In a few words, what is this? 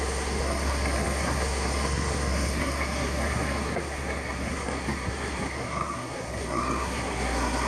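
construction machinery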